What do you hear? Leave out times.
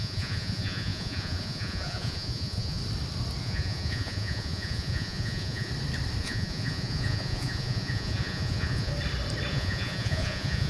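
Forest ambience: a steady high-pitched insect drone over a low rumble.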